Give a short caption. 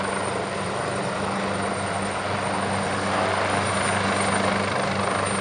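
Japan Coast Guard helicopter running overhead: dense, steady rotor and engine noise with a thin high whine.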